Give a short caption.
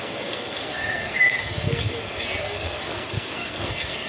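Birds chirping and calling in short, scattered notes.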